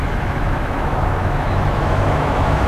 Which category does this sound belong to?
Soundscapes > Urban